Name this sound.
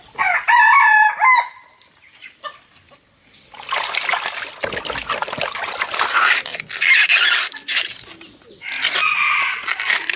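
rooster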